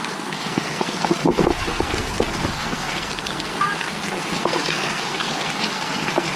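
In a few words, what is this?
pouring water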